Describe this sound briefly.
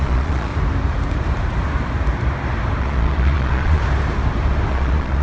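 Steady outdoor background noise.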